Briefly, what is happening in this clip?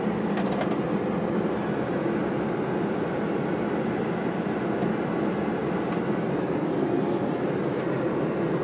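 Steady drone of an airliner's cabin in flight, heard inside the lavatory: engine and airflow noise, with a few brief rustles and knocks as a wad of toilet paper is handled and pushed into the toilet bowl.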